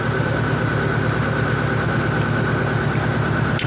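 A steady low hum with a faint, thin, steady high whine over it, and one small click near the end.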